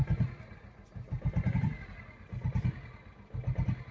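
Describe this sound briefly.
Royal Enfield Bullet motorcycle converted to a diesel engine, running with an even, distinct beat of firing strokes just after starting. The throttle is blipped in repeated surges as the bike pulls away and rides off.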